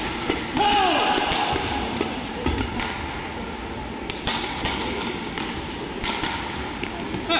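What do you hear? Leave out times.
Indoor badminton rallies: sharp racket strikes on the shuttlecock and short squeaks of players' shoes on the court mat, over a constant murmur of crowd and hall noise.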